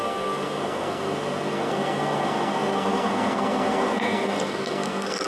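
Allison 250 C18 turboshaft's axial compressor rotor being spun round in its opened case: a steady mechanical whir over a low hum, growing a little louder, with a single click about four seconds in.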